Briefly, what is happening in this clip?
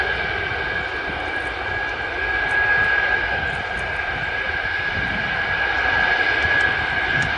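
Antonov An-124's four D-18T turbofan engines running at taxi power as the freighter taxis: a steady whine over a deep rumble.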